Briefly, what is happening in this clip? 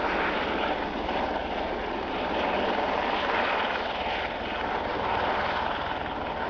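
Eurocopter EC120B Colibri helicopter hover-taxiing low: its turboshaft engine, main rotor and Fenestron ducted tail rotor running steadily, the sound swelling and easing slowly as it moves past.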